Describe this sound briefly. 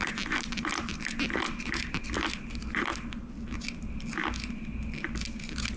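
Fingers wrapping thread on a small jig hook and handling crinkly tying materials close to the microphone.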